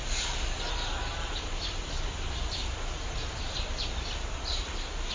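Birds chirping here and there in short, high calls over a steady low rumble.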